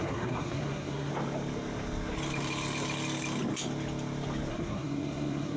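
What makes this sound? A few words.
fishing reel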